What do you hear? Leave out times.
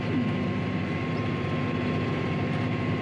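John Deere tractor running steadily under load while planting, heard as a constant low engine drone with a faint steady high whine.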